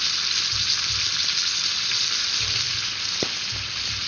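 Shellfish in their shells sizzling and bubbling on a charcoal grill, topped with scallion oil: a steady hiss. A single short click comes about three and a half seconds in.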